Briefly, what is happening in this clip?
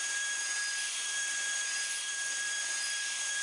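BIAX TVD 3-100/2 oil-free pneumatic high-speed grinder running at about 100,000 rpm with a carbide burr deburring metal edges.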